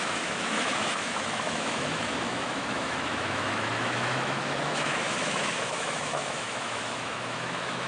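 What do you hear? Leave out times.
Water from a broken water main gushing and bubbling up through the road surface, a steady rushing.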